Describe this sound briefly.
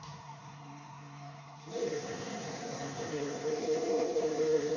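Weller WXHAP 200 hot air pencil blowing.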